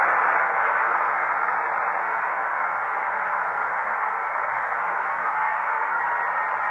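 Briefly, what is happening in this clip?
Steady hiss of band noise from a Kenwood R-1000 shortwave receiver's speaker, tuned to 7.077 MHz in the 40-metre amateur band.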